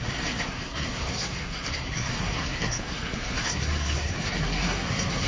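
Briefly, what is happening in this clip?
Jeep driving over a rocky riverbed, heard from inside: the engine runs with a steady low rumble while the body knocks and rattles over the stones.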